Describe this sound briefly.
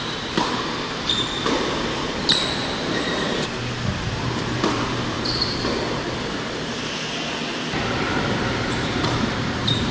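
Tennis being played on an indoor hard court.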